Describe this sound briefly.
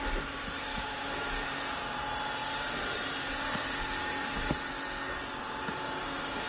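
Milwaukee cordless sander running steadily on the foam deck of a surfboard blank: a steady motor whine over the hiss of the abrasive pad on foam.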